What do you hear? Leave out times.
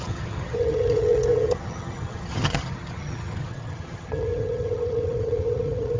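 Telephone ringback tone from a smartphone held to the ear.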